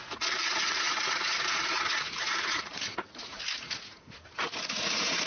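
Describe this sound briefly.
Small metal knife parts rubbed by hand with an abrasive: long stretches of steady scraping, broken by short pauses and the clicks and knocks of parts being handled.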